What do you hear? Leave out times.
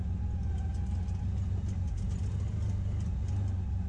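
Vehicle engine and drivetrain running steadily, heard from inside the cab as it drives over a dirt trail: a constant low drone.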